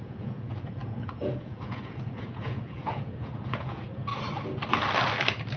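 Light clicks and small knocks of cooking things being handled, then, about four and a half seconds in, a second-long crinkling rustle of a plastic packet of Kashmiri chilli powder being handled and opened.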